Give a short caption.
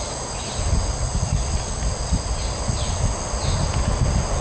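Insect chorus: a steady high drone of several held tones.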